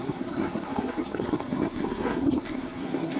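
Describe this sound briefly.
Shallow river water gurgling and sloshing close by, in uneven surges with a few sharper splashes, as a hooked American shad is played and brought to the net.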